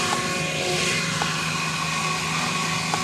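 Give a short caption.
SAB Goblin 500 electric RC helicopter with a Kontronik Pyro motor spooling up.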